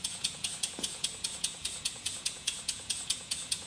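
Model horizontal steam engine built from a PM Model Engines casting kit, running steadily on live steam: an even rhythm of short sharp exhaust chuffs and clicks, about seven or eight a second.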